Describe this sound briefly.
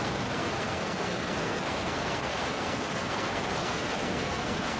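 Ocean surf breaking along the shore, a steady rushing wash of water with no distinct individual crashes.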